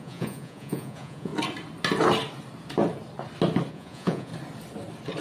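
Metal ladle stirring thick ragi sangati in an aluminium pot: a series of knocks and scrapes against the pot, about one every half second.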